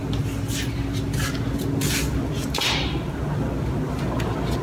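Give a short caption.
Scattered clicks, knocks and cloth rustling as a corded electric hair clipper and a barber's cape are handled, over a faint steady low hum.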